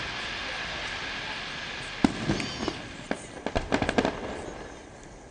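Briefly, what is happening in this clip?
Aerial firework shells bursting.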